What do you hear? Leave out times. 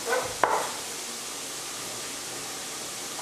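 Chef's knife chopping parsley on a wooden cutting board.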